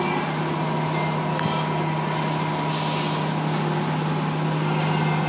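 Automatic car wash running, heard from behind the glass of the bay: a steady machine hum under the hiss of water spraying, with the spray hissing louder about two and a half seconds in.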